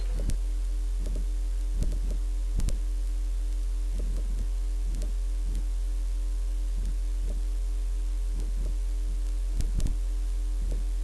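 Loud, steady low electrical hum with faint, irregular clicks scattered through it.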